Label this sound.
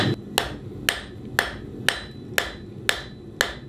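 hammer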